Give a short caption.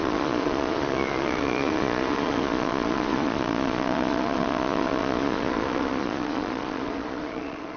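Steady background noise of a large indoor airport terminal hall: a constant hum with held droning tones that swell and drop back, and a few faint short chirps.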